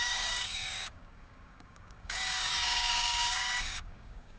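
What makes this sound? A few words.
drill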